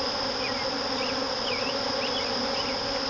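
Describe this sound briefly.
Honeybees buzzing in a steady hum from an open hive while bees are brushed off a frame of queen cells.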